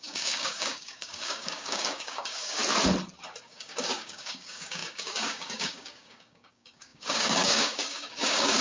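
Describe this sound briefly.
Paper wrapping being torn off a large cardboard box and crumpled: loud crackling and rustling in two long bouts.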